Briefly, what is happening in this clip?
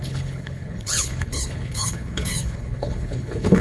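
Belgian Malinois giving many short, high-pitched excited whines in quick succession while working.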